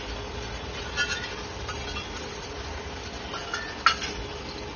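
A steel spoon clinks and scrapes against a steel bowl and a pressure cooker as spices soaked in water are tipped into frying mutton and stirred. There are a few sharp clinks, the loudest about three and a half seconds in, over a steady faint hum.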